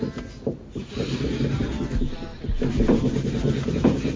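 Soft, irregular rustling of fingers shaking and rubbing through curly natural hair, starting about a second in.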